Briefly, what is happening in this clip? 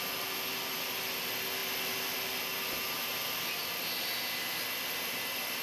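Miyano ANX-42SYY CNC multi-axis lathe machining a brass part: spindle and live milling tool running with a steady cutting hiss and several held whining tones.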